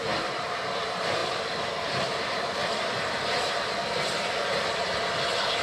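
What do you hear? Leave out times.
Rebuilt Bulleid Battle of Britain class steam locomotive 34053 'Sir Keith Park' drawing near with a short train and running past. It makes a steady rushing noise that grows steadily louder as it comes closer.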